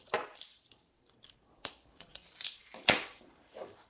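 Small handling sounds on a workbench: a marker pen is set down and a metal crimping die is picked up. There are a few sharp clicks and light knocks, the loudest about three seconds in.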